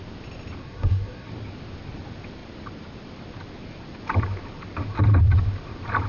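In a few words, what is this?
kayak hull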